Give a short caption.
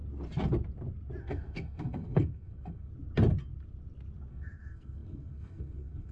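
A metal boat anchor being handled at the bow, knocking against the fiberglass deck several times as it is readied to drop, over a steady low hum.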